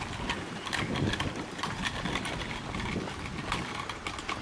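Jogging footsteps on a concrete sidewalk, heard through a hand-held camera jolting with each stride: dull thumps about every half second with scattered sharp clicks and knocks of handling noise.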